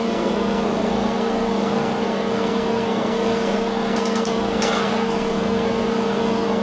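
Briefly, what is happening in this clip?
A steady electric hum from running equipment, two low tones holding constant over a light hiss.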